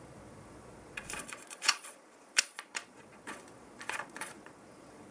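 Irregular light clicks and taps of a CPU cooler backplate and its mounting bolts being fitted against the back of a motherboard, starting about half a second in.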